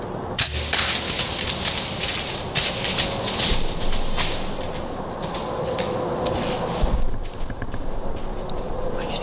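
Compound bow shot: a sharp crack of the string release about half a second in, with a second snap just after. Then a run of rustling and crackling, turning louder about three and a half seconds in, and a heavy low rumble near the end from the camera being handled.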